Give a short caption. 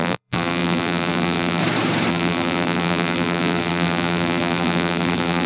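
An engine idling steadily with a low, even hum.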